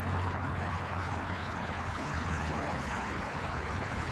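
Steady low rumble of motor-vehicle noise, a hum with a hiss over it, unbroken and without distinct events.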